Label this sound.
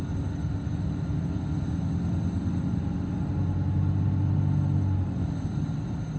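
vehicle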